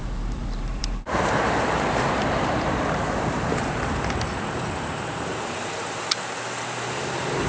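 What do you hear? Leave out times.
Road traffic noise: a steady rush of passing cars.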